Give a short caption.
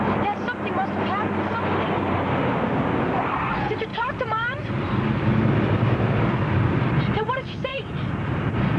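A moving car's steady engine and road noise, with voices talking over it in short stretches.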